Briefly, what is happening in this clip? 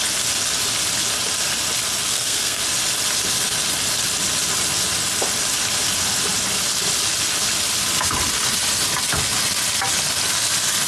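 Shredded salted fish frying in a stainless steel pan with a steady sizzle as it is stirred with a wooden spoon.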